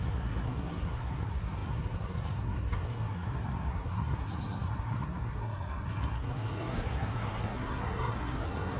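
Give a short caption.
Steady low rumble of busy road traffic, with cars, trucks and motorbikes moving through a large intersection.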